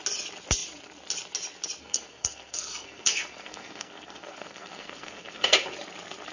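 Metal spoon stirring in a steel kadai of boiling greens and shrimp, with repeated sharp clinks and scrapes against the pan. Between the strokes, a soft steady bubbling and sizzle of the curry.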